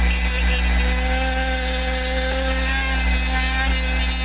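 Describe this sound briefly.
Dremel rotary tool running steadily, its bit grinding away hard old Monogram styrene plastic: a constant motor whine with the rasp of the bit cutting.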